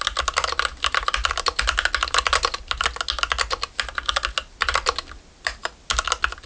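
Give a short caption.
Typing on a Keychron Q11 split mechanical keyboard fitted with Gateron G Pro red linear switches and PBT double-shot OSA keycaps: fast runs of key clacks with a few brief pauses.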